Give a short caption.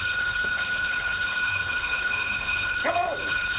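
A steady, high-pitched alarm tone held without a break.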